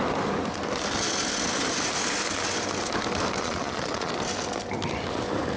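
Post oak wood pellets pouring from a bag into a Pit Boss pellet grill's hopper: a dense, steady rattle of many small hard pellets, loudest about one to three seconds in.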